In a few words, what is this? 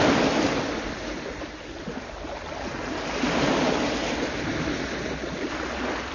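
ocean waves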